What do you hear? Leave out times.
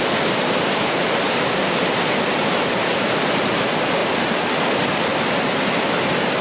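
Steady rush of a waterfall, water cascading down tiers of rock. It cuts in and out abruptly.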